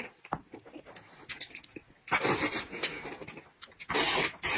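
Close-miked eating mouth sounds: wet chewing, sucking and lip smacks in a few short bursts, with the louder ones about two seconds in and near the end.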